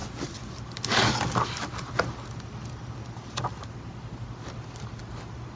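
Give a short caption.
An old hardcover book being handled and leafed through.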